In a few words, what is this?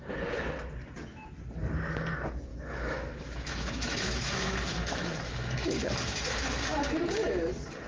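store ambience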